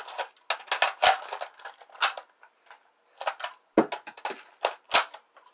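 Airsoft M16 replica being handled in a reload, its magazine and parts worked by hand: an irregular series of sharp clicks and clacks, some in quick clusters.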